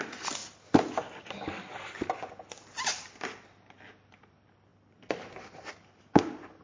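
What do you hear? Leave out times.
A board being handled by hand, lifted and set back down: irregular knocks and clacks with patches of rustling and a few sharp taps.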